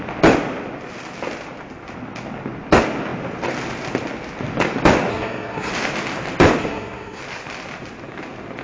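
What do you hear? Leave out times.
Fireworks and firecrackers going off in the street.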